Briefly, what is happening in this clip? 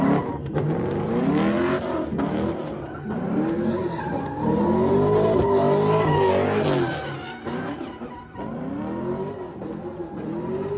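Car engine revving up and down over and over, with tyres squealing as it spins donuts.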